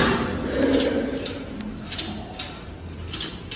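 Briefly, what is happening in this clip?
Weight-stack shoulder press machine working through reps, its plates and handles clanking and sliding.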